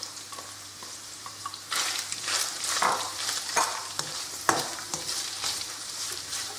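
Chicken pieces and chopped onion sizzling in hot oil in a non-stick wok, stirred with a spatula. The stirring grows louder about two seconds in, with a few clicks of the spatula against the pan.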